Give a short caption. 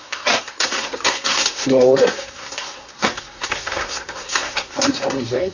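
Newspapers being handled and sorted by hand: repeated sharp rustles, slaps and thuds of paper and paper bundles.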